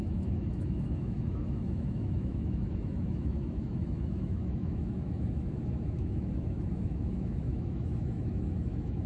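Airliner cabin noise heard from a passenger seat: a steady low rumble of engines and airflow.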